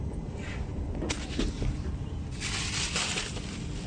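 Handling noise close to the phone's microphone: a few light clicks and knocks and fabric rustling, with a louder rustle lasting about a second some two and a half seconds in, over the low steady rumble of an aircraft cabin.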